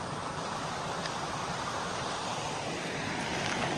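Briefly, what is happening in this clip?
River water rushing steadily.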